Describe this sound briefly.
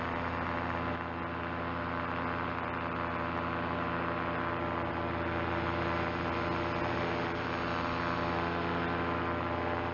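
Paramotor trike's two-stroke Vittorazi Moster engine and propeller running steadily in flight.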